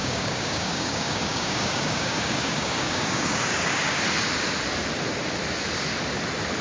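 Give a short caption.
Waterfall and stream water rushing over rocks, a steady, even noise.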